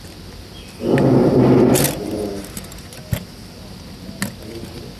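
Light plastic clicks from handling the parts of jeweler's magnifying eye glasses. About a second in comes a louder, low-pitched sound lasting about a second.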